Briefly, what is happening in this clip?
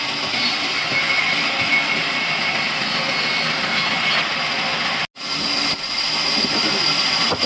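Large vertical band sawmill running and sawing a log into slats.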